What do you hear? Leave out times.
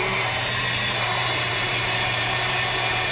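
Blender running at a steady speed, pureeing roasted chiles and tomatillos with cilantro into salsa verde.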